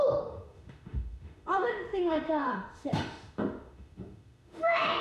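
Nerf foam-dart blasters firing: short sharp snaps, the loudest about two and a half seconds in, among children's excited shouts.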